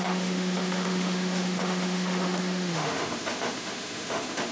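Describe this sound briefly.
Steady rain falling.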